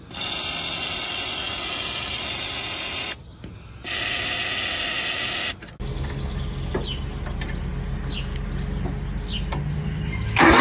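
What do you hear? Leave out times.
Aerosol lubricant spray hissing in three short bursts onto the mower deck. After a quieter low hum.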